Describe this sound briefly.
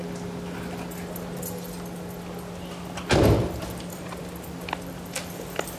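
A church bell's ringing dying away into a low steady hum after the peal has stopped.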